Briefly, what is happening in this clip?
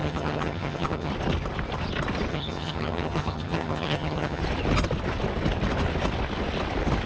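Mobility scooter on the move: steady low rumble with wind buffeting the microphone and frequent short knocks and jolts.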